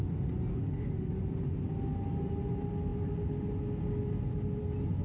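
Airbus A319 cabin noise heard inside the cabin over the wing on approach: the steady rush of air and the drone of its IAE V2500 turbofan engines. A steady hum rises slightly in pitch, and a higher tone joins it about one and a half seconds in.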